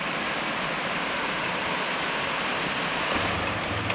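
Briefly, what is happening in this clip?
Steady rushing of flowing river water, an even unbroken hiss.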